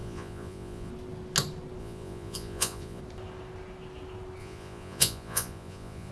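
Push-button light switch on a wall-mounted cabin reading light clicking as it is pressed: five sharp clicks, a single one about one and a half seconds in, two close together near three seconds, and a louder pair near the end, over a steady low hum.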